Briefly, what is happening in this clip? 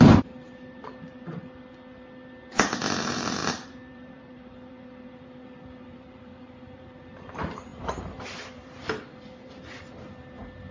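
Hammer blows on the sheet-steel inner wheel well panel of a VW Beetle, knocking it down where the rivets are not pulling it tight.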